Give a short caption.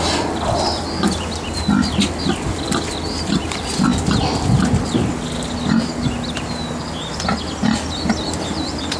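Domestic fattening pigs grunting, short low grunts coming irregularly, a dozen or so.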